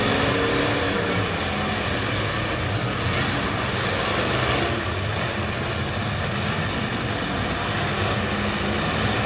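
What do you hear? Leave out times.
Several limited-weld demolition derby cars' engines running and revving together in a steady, loud mix.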